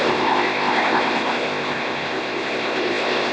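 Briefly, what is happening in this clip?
Steady hiss of falling rain on a wet forecourt.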